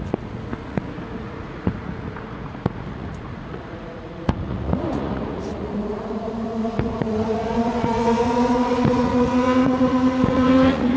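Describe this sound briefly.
Distant aerial fireworks shells bursting, a dozen or so sharp bangs at irregular intervals.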